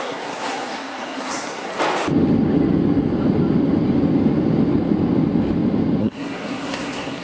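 Airport terminal hall ambience, cut off after a couple of seconds by the loud, steady low rumble of an airliner cabin as the plane rolls fast along the runway at night. About 6 s in this cuts to quieter, steady cabin noise of the jet taxiing on the ground.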